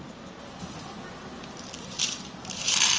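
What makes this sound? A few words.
spoon scraping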